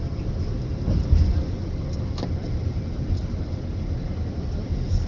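Steady low rumble of road and engine noise heard from inside a moving vehicle on a highway, with one louder low thump a little under one and a half seconds in.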